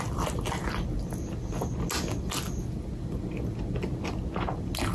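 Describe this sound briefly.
A person chewing and biting food close to the microphone: many sharp, irregular wet mouth clicks and crunchy bites.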